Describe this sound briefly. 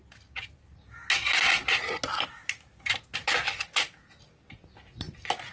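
Oranges being cut with a knife on a plate.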